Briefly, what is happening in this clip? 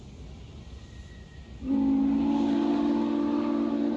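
Norfolk & Western J-class 611 steam locomotive's whistle blowing a chord of several notes at once.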